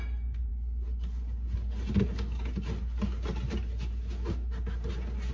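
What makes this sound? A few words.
paper bag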